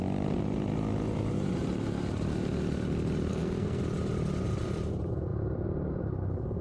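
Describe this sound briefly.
Trail motorcycle engine running while riding, under a heavy, steady low rumble.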